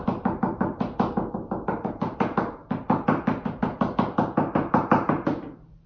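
A paintbrush loaded with acrylic paint is smacked rapidly against paper on a table to splatter paint, making sharp knocks about five a second. There is a short break about three seconds in, and the knocking stops just before the end.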